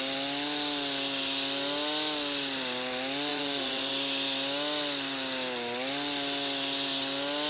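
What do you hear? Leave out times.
Two-stroke brush cutter running at high revs with a nylon-cord trimmer head.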